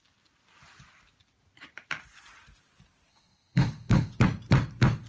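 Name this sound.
soap mould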